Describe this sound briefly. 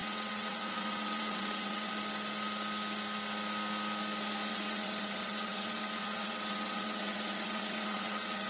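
Terco CNC 45 milling machine cutting aluminium plate, its spindle running steadily under a high hiss.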